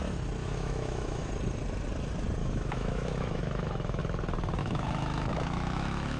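Small step-through motorbike engines running as the bikes ride past. About four and a half seconds in, one revs up and its pitch rises.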